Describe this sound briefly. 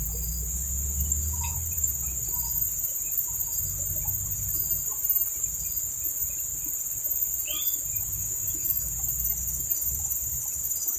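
A steady, high-pitched insect chorus drones without a break.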